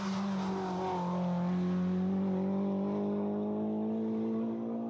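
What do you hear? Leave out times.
Turbocharged Honda S2000's four-cylinder engine at full throttle as it accelerates out of a corner.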